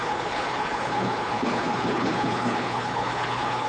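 Steady fan and blower noise with a constant whine from an SMD rework station running its heating cycle.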